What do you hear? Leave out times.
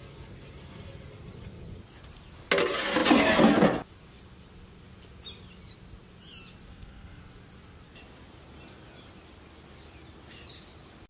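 Outdoor rural ambience with a steady low background and birds chirping now and then.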